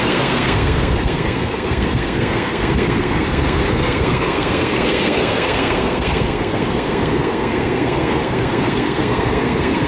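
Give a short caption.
Ocean surf breaking and washing up the beach in a steady rush.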